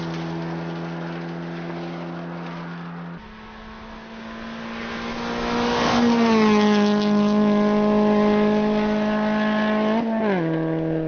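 Rally car engine held at steady revs as the car approaches and goes by. Its note drops in pitch about ten seconds in as it passes.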